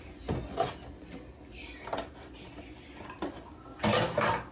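Kitchen handling noises: light clicks and knocks as a plastic gallon milk jug and measuring cups are handled over the counter, then two louder knocks about four seconds in.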